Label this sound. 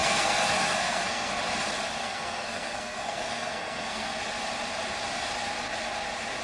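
steam locomotive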